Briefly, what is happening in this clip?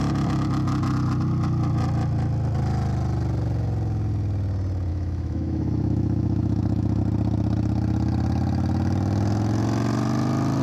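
Indian Scout Bobber's V-twin running through a Hacker Custom Mayhem aftermarket exhaust while riding: the engine note rises as it accelerates, drops at each gear change, falls away as it slows.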